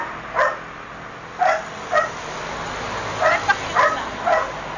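A dog barking repeatedly, about nine short barks at uneven intervals, some in quick pairs.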